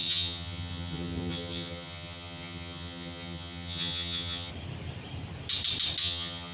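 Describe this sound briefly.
A steady, high insect drone.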